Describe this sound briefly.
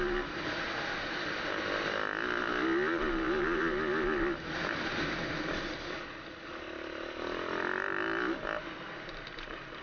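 Yamaha YZ450F's single-cylinder four-stroke engine revving hard while the motocross bike is ridden on a dirt track.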